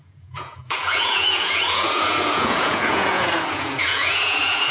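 Electric motor and gears of an ECX Torment 1/10 RC stadium truck whining as it accelerates and slows, rising and falling in pitch. The truck runs on a concrete floor, with a sharp knock about three seconds in. Nearly silent for the first second, before the motor starts up.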